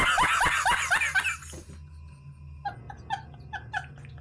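A man laughing hard: loud, rapid cackling for about two seconds, then after a short pause a string of high, squeaky wheezing laughs, about four a second.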